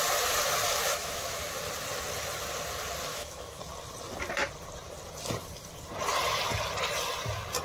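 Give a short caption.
A wet masala hits hot oil in a steel kadai.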